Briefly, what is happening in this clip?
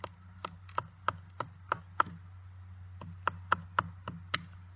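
A knife being batoned through a cedar board, a piece of firewood striking the blade's spine.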